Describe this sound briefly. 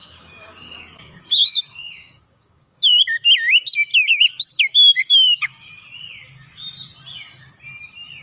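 Oriental magpie-robin singing.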